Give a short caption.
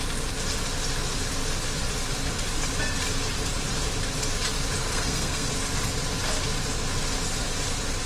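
Collard greens frying in bacon grease in a skillet, a steady sizzle, wilted down and nearly done. A metal spoon stirs them, with a few light scrapes against the pan.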